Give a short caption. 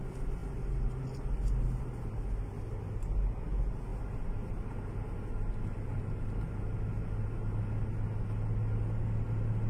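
Car engine and road noise heard from inside the cabin while driving: a steady low hum over a rumble.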